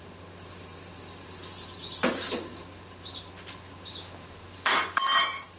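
Metal casting ladle knocking and clanking against metal, emptied after a pour of molten lead: a sharp knock about two seconds in, a few light clinks, then two loud ringing clanks near the end. A steady low hum runs underneath.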